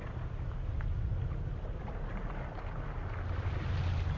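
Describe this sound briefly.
Muffled underwater rumble picked up through a dive camera's waterproof housing.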